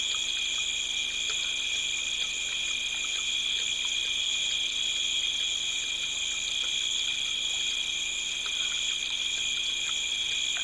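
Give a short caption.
Night insect chorus: a steady, high-pitched trilling in several layers that runs without a break.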